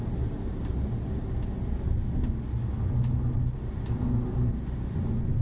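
Steady low rumble of a car driving at highway speed, heard from inside the cabin: engine and tyre noise.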